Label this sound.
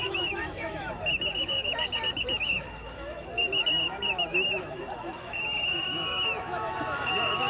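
whistle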